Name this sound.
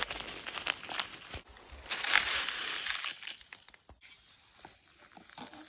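food packet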